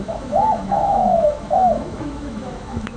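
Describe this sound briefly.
A dove cooing in three low notes.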